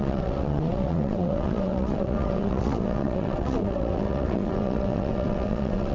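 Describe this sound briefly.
Yamaha GP1800R WaveRunner's supercharged 1.8-litre four-cylinder engine running under way on a test run, with the newly fitted supercharger clutch. It holds a fairly steady pitch, with small rises and dips.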